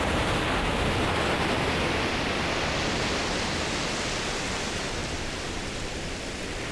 Hunting Island, SC, USA - Hunting Island South Beach
Gentle ocean surf on Hunting Island State Park's south beach. The wind and currents were calmer than usual on this day. People can be heard walking past the rig, and sounds from behind the recorder can be heard.
[Tascam Dr-100mkiii & Primo EM-272 omni mics]
South Carolina, United States